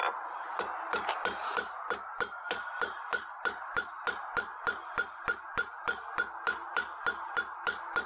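Hand hammer striking a red-hot square steel bar on an anvil in steady blows, about three a second, each with a bright metallic ring from the anvil, as the end of the bar is forged round. The blows stop for about a second at the start, then run on evenly.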